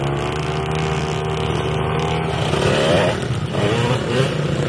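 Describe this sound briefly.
Several dirt bikes riding through a shallow river crossing one after another, their engines revving up and down as they pass, with water splashing under the wheels.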